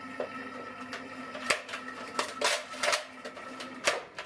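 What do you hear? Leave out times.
Plastic clicks and clacks of a Nerf Elite foam-dart blaster being handled, primed and fired, about ten sharp clicks at uneven intervals over a faint steady hum.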